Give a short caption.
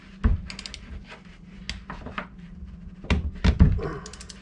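Scattered metal clicks and knocks from a Park Tool LRT-4 lockring tool and a crowfoot wrench working a Shimano direct-mount chainring lockring while it is forced loose.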